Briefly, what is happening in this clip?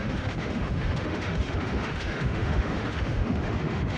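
Alsthom diesel-electric locomotive running under way, heard from the carriage coupled right behind it, its engine sound mixed with the noise of the moving train. The noise holds steady and loud throughout.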